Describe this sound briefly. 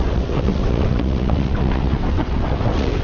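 Strong wind buffeting the microphone of a windsurf rig's camera, over water rushing and splashing under a planing windsurf board in about 20 to 25 knots.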